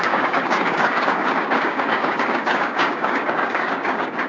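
Audience applauding, a dense clatter of many hands clapping that dies away near the end.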